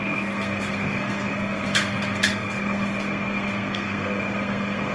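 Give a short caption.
Steady hum of a running kitchen appliance, with a few light clicks.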